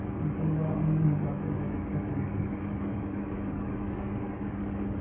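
A steady machine-like hum: a constant low drone under an even hiss, with a faint short murmur about a second in.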